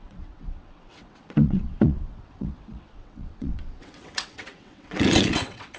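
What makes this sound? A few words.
chainsaw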